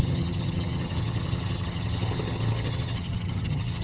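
Duesenberg Model J's straight-eight, twin-overhead-cam engine running steadily as the open chassis drives along, with an even, unbroken note.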